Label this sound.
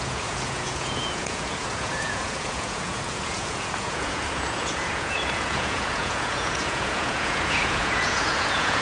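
rain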